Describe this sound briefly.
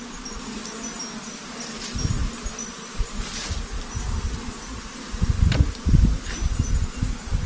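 Bees buzzing close by, the buzz swelling and fading as they fly past, with a few light clicks.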